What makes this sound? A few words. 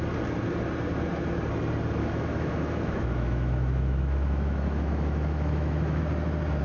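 diesel engine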